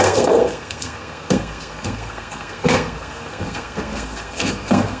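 Hard plastic panels of a plastic storage cabinet knocking and clacking together as a panel is handled and fitted into the frame: a quick cluster of knocks at the start, then single sharp clacks every second or so.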